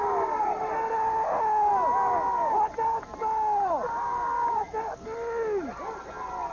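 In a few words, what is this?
crowd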